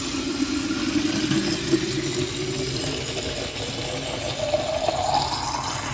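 Filtered water running from a filter tap into a plastic bottle, a steady splashing stream whose pitch slowly rises as the bottle fills. The flow cuts off near the end.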